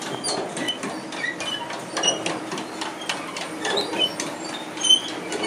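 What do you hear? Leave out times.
Chain conveyor of a Storti log-sorting line running, its steel chains rattling and clanking over the sprockets with short, irregular squeaks above a steady drive hum.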